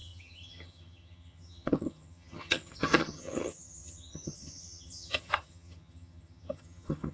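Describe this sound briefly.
A metal ladle scraping and knocking against a pan and a metal serving tray while fried meat is scooped out and pushed off with a knife.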